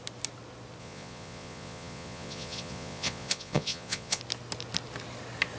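Small LEGO plastic pieces clicking as they are handled and set down on a tabletop: a couple of light clicks near the start, then a run of quick, irregular clicks from about halfway through.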